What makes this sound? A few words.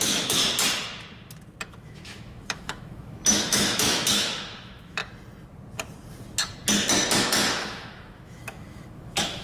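power screwdriver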